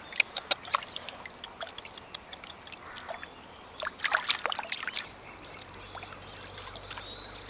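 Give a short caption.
Shallow stream water splashing and trickling as hands work in it, in a few short bursts, with brief bird chirps in between.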